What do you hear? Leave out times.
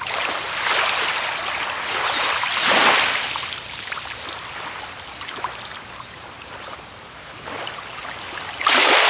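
Small sea waves breaking and washing up a beach.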